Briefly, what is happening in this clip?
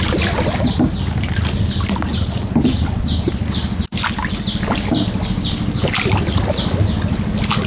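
Small wooden rowing boat moving through a canal.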